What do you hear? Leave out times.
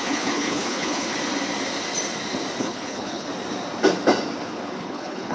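JR East 209 series electric commuter train heard from the driver's cab, pulling away from a station and running.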